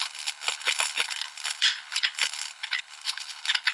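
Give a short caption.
Sharp clicks and taps as the Lenovo Legion Y720's metal RAM shield is fitted back over the memory slots and pressed down into place by hand.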